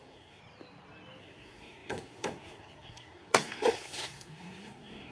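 A khopesh stabbing into a water-filled plastic jug with two short strokes, the stab and the pull-out. About a second later comes a louder hit as the blade backhand-slashes the jug, followed by a brief rush of splashing water.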